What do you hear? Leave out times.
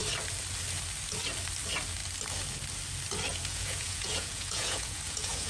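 Chopped cauliflower, carrots and egg sizzling in a nonstick wok, stirred continuously with a plastic slotted spatula that makes frequent short scrapes and taps against the pan.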